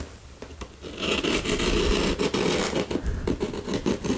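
Scissors cutting along the taped seam of a cardboard mailing box: a fast run of rasping strokes starting about a second in, after quieter handling of the box.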